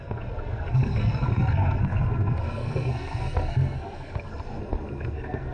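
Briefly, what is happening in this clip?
A scuba diver's regulator exhausting bubbles, heard underwater through the camera housing.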